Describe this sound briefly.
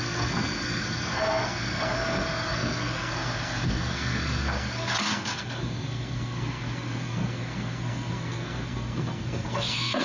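1998 Haas HS-1RP CNC horizontal mill running.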